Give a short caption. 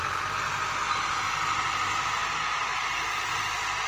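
Massey Ferguson 385 tractor's four-cylinder diesel engine running steadily as it works a field sowing wheat, heard from a distance under a steady hiss.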